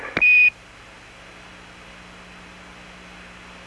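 A click and a short high beep, the Quindar tone that NASA's air-to-ground loop sends when the ground releases its transmit key, marking the end of a transmission. It is followed by a steady faint radio-link hiss with a low hum.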